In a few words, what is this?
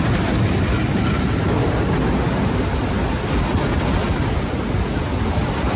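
car wash brush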